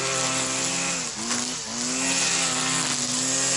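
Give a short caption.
Husqvarna 129L 27 cc two-stroke string trimmer running at full throttle as its line cuts weeds and grass. The pitch sags and recovers again and again under load, the bogging down the owner puts down to a carburettor that needs adjusting.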